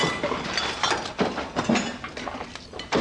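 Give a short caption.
Irregular clattering and clinking of metal tableware.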